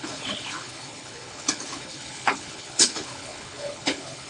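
Slotted spatula stirring paneer and peas through thick tomato gravy in a pan, with the gravy sizzling steadily underneath. The spatula clacks sharply against the pan about four times in the second half.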